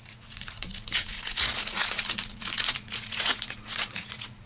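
Foil wrapper of a trading-card pack crinkling and tearing as it is opened. It is a dense run of crackling that starts about half a second in and stops about a second before the end.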